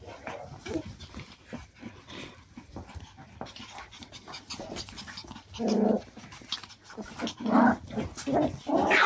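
Cairn terrier puppies play-fighting, panting and growling, with small clicks of paws on the wooden floor. Louder bursts come about five and a half and seven and a half seconds in, and the loudest near the end.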